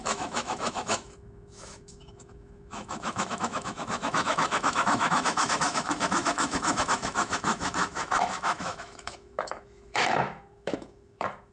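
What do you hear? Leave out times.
Coping saw cutting through a wine cork held in a wooden jig: quick back-and-forth strokes in two long runs with a short pause between.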